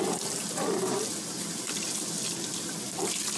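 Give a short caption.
Running water from a hand-held hose gushing and splashing into a plastic tub while a husky snaps and laps at the jet.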